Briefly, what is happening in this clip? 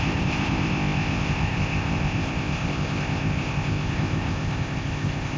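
Steady mechanical hum that does not change.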